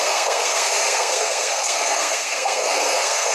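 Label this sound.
elephant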